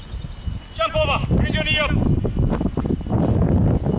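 Short unintelligible shouts about a second in, followed by low, uneven wind rumble buffeting the microphone.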